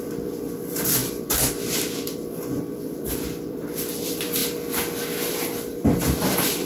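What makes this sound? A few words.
board handling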